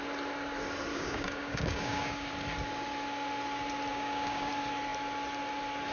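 Stick-welding arc on an overdriven 6010 rod at 215 amps crackles and cuts off abruptly as the arc is broken. A steady electrical hum remains, with a couple of light knocks about one and a half seconds in.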